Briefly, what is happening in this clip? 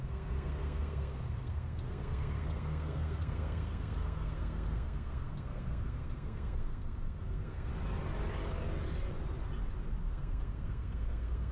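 Steady low rumble of a car's engine and road noise, heard inside the cabin while driving.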